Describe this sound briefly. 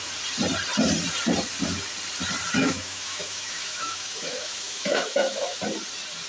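A wooden spatula scrapes and knocks against an aluminium kadhai as mutton and spices are stirred and fried down in oil, over a faint sizzle.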